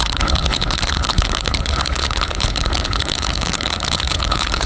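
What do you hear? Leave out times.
Sport motorcycle at speed: steady engine drone under wind rush over the microphone, with frequent small ticks.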